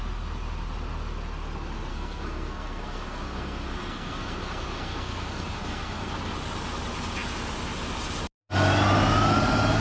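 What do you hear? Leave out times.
Heavy diesel engines running.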